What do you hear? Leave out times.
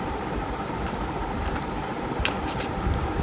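Nikon D7200 battery and battery-compartment door being handled.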